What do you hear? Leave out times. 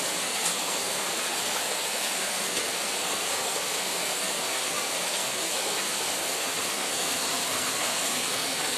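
Steady, even outdoor background hiss with no distinct events, unchanged throughout.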